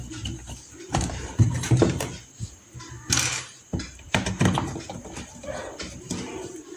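Scattered faint knocks, taps and scrapes of hands handling and pressing a plastic-fronted switchboard panel and its switch and socket plates as it is fitted shut, with one sharper scrape about three seconds in.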